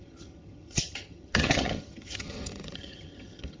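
Hands pressing a duct-tape strap down onto taped cardboard armour plates: a sharp tap about a second in, then a short crinkling burst and a few fainter rustles.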